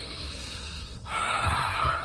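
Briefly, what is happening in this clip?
A man doing deliberate deep breathwork.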